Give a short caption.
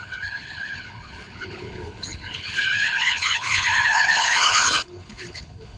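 A small electric RC crawler truck's motor and gears whine as it climbs toward the microphone.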